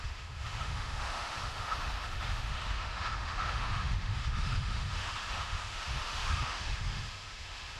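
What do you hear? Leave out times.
Wind noise rumbling on the camera microphone while skiing, over the steady hiss and scrape of skis sliding on packed snow.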